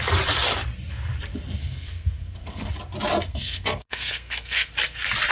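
Scissors cutting a paper pattern while the paper is handled on the table: quiet rustling and sliding of paper with scattered light clicks from the blades.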